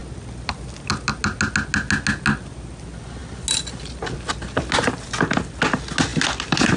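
Light tapping and clicking against a plastic mixing cup as mica powders are worked into the liquid: a quick run of ticks, about five a second, then more irregular sharp clicks and knocks.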